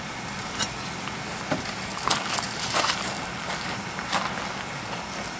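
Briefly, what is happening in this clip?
Scattered light clicks and knocks as a hot raku pot is handled on its stand, over a steady background hiss.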